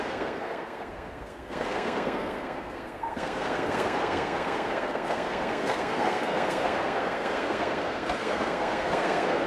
Ln., Tonghua St., Da’an Dist. - The sound of firecrackers and fireworks
The sound of firecrackers and fireworks, There are nearby temple festivals
Sony Hi-MD MZ-RH1 + Sony ECM-MS907
Taipei City, Taiwan, 13 February 2012